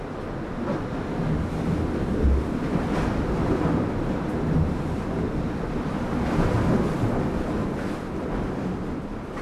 Latvia, Ventspils, on a pier's stones
close listening on Ventspils pier's stones